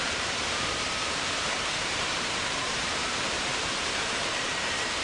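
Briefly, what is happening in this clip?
Large waterfall's steady rush of falling water, heard close to the falls as an even, unbroken wash of noise.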